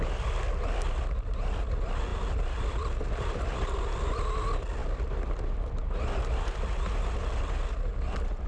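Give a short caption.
Electric motor of a WLtoys 4x4 RC car whining, rising and falling in pitch again and again as it speeds up and slows, over a heavy low rumble.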